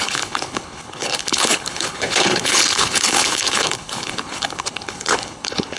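Plastic USPS Priority Mail mailer being slit open with a pocketknife and crinkled as it is pulled apart, with irregular rustling and a few sharp crackles, the loudest about two and a half seconds in and two more near the end.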